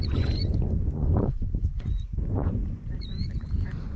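Small bass splashing at the surface as it is reeled to the boat and lifted out, two louder splashes about a second and a half and two and a half seconds in, over a steady low rumble of wind and water on the microphone.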